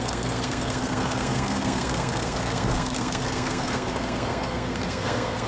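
Water running from a stainless-steel water urn's tap into an aluminium pot, a steady splashing stream, over a steady low background hum.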